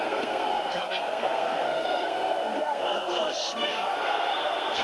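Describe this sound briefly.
Stadium crowd noise.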